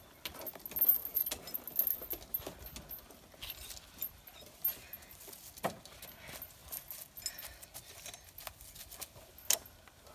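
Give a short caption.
Metal swing-set chains and trapeze rings jangling and clinking as a child climbs and hangs from them. The clinks come irregularly, with a few sharper knocks.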